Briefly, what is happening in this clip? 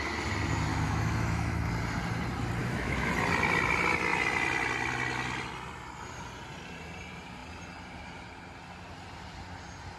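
Diesel engines of semi trucks running as the rigs pull away and pass one after another.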